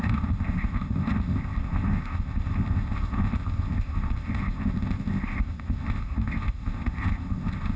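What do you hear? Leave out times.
Mountain bike tyres rolling and crunching over an icy, snow-covered dirt road, with the bike rattling and wind buffeting the GoPro's microphone. The noise is loud and steady, with a heavy low rumble.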